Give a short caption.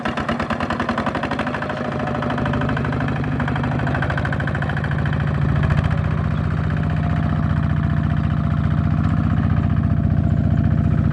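Kubota ZT120 single-cylinder diesel engine of a two-wheel walking tractor running steadily under load, pulling a loaded cart, with a rapid knocking beat.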